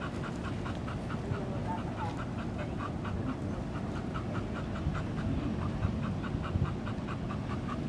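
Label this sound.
dog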